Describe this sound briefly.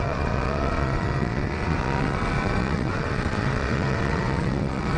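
Honda CBR600RR inline-four engine accelerating hard.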